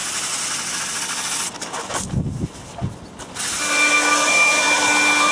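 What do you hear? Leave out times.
A handheld hair dryer running, blowing air onto a wet car door panel.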